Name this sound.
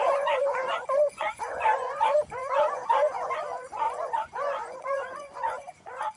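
beagle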